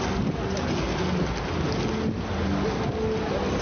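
Steady low rumble of wind on the microphone of a camera carried while cycling in a large crowd of riders, with voices faintly mixed in.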